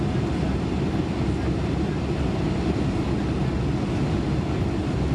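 Steady cabin noise inside a Boeing 747-400 in flight on approach with flaps extended: an even, mostly low rumble of engines and airflow, unchanging throughout.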